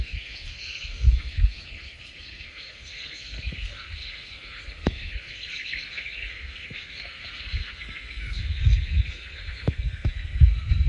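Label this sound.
birds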